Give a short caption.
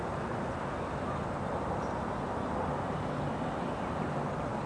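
A woodpecker pecking at a wooden utility pole.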